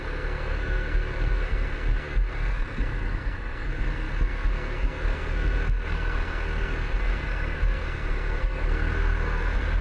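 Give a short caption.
Yamaha ATV engine running as the quad is ridden along a dirt trail, its pitch rising and falling with the throttle.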